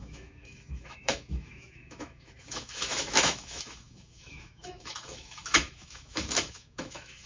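Hard plastic laptop shell case being handled and pressed onto a laptop, with plastic packaging rustling: irregular clicks and taps, and a longer rustle about three seconds in.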